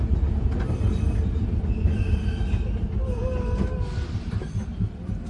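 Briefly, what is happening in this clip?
Randen (Keifuku Electric Railroad) tram car running along the track, heard from inside at the front: a steady low rumble of wheels and running gear, with short high squeals of the wheels on the rails now and then.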